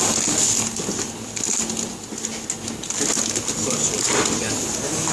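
Supermarket aisle background. A sharp knock right at the start, then scattered light clicks and rustles of handling, over a faint steady high-pitched whine and low hum.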